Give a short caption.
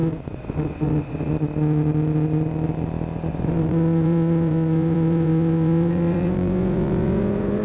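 Motorcycle engine running at road speed on a twisty mountain road, its pitch slowly rising and falling as the throttle opens and closes through the bends.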